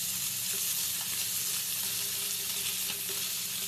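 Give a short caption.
Mackerel pieces frying in oil in a pan, a steady sizzling hiss.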